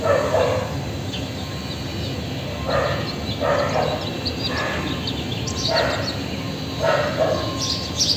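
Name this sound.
animal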